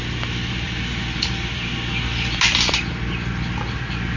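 Boiled snail shells and a metal spoon clinking against a stainless steel bowl: one sharp clink about two and a half seconds in, with a couple of lighter ticks before it, over a steady low hum.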